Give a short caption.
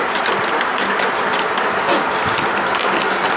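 Light, irregular plastic clicks and taps as hands adjust the limbs and joints of a Transformers Dark of the Moon Leader Class Sentinel Prime action figure, setting its pose so it will stand balanced.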